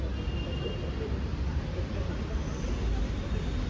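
Steady low rumble of road traffic with faint distant chatter.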